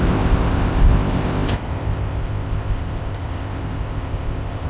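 Wind buffeting the microphone: a steady low rumble, with a brighter hiss over it that cuts off abruptly a little over one and a half seconds in.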